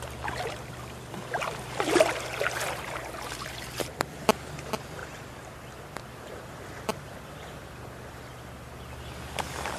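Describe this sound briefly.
Creek water sloshing and splashing around a wading angler, over a steady low rush of the stream.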